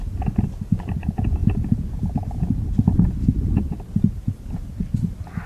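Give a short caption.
Typing on a laptop keyboard at the lectern, picked up through the microphone as an irregular run of dull taps and thumps.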